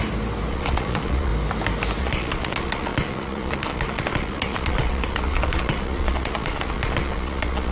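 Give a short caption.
Continuous fast typing on a Tester68 mechanical keyboard fitted with lubed, retooled Cherry MX Black linear switches and XDA-profile keycaps: a dense, unbroken run of keystroke clacks. A steady low hum sits underneath.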